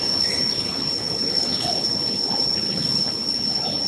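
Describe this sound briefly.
Outdoor insect chorus: one steady, unbroken high-pitched drone, with faint scattered chirps over it.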